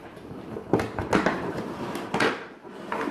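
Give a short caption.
A product box being opened by hand and its clear plastic inner tray handled: a run of short scrapes, rustles and knocks of cardboard and plastic.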